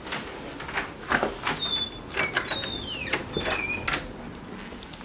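A door being opened: clicks and knocks, then, from about one and a half seconds in, a run of several high, falling squeaks.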